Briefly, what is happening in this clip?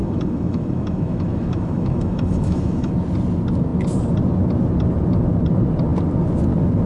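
Steady cabin noise of a Subaru Impreza Sport 1.6i-L (FB16 1.6-litre flat-four, Lineartronic CVT) cruising on the open road: a low rumble of tyres and engine heard from inside the car.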